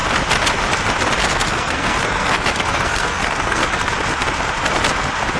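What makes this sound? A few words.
wind noise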